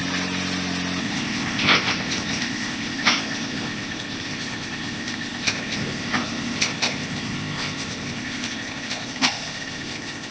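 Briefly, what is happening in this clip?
Mini excavator's diesel engine running steadily as it digs.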